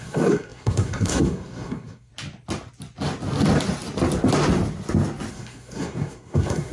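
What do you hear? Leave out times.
A large cardboard shipping box being opened by hand: a knife slitting the packing tape, cardboard rustling and scraping, and a scatter of sharp knocks and taps as the flaps are worked.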